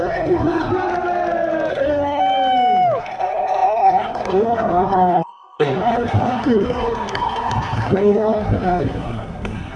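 Spectators at a Muay Thai fight shouting and cheering, with loud drawn-out yells close by. A short bleep tone cuts in about five seconds in.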